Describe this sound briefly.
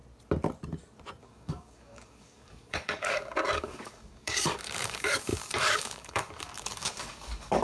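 A kitchen knife cutting a radish on a wooden countertop: irregular taps and knocks of the blade against the wood, with scraping.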